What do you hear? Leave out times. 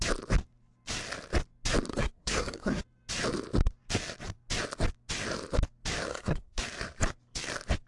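A handheld microphone pressed again and again into bubbly, foamy slime, heard right at the microphone.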